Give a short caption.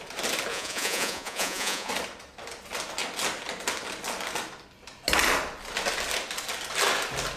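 Metallic anti-static plastic bag crinkling and rustling as a switch power supply is pulled out of it. The crackles are irregular.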